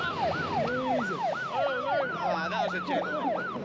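A yelping siren, its pitch sweeping up and down about three times a second, with a second overlapping yelp for a moment past the two-second mark, ending just before the four-second mark.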